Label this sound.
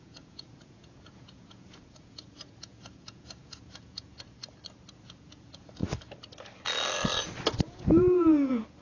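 clock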